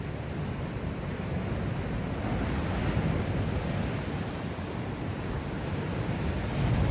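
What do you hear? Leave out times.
Sea waves breaking and washing on the shore, a continuous surf noise that swells louder in slow surges several times.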